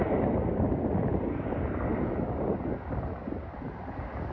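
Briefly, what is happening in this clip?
Jet engine noise from a HondaJet HA-420's two GE Honda HF120 turbofans at takeoff power as it climbs away after liftoff, mixed with wind buffeting the microphone.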